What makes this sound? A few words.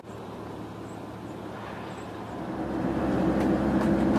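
ferry engine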